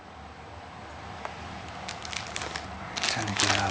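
Clear plastic film wrapped around a new laptop crinkling as it is handled and pulled at, starting about two seconds in.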